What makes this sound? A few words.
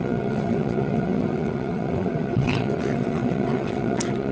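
bottle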